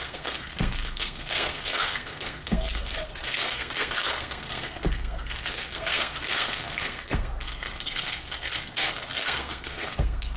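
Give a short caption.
Foil wrappers of 2020 Select football hobby packs crinkling and tearing as the packs are ripped open and the cards handled, in a quick, uneven run of crackly rustles.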